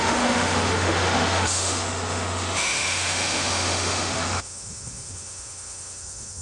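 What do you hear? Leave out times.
JNR Class C56 steam locomotive standing at close range, hissing steam steadily over a low hum.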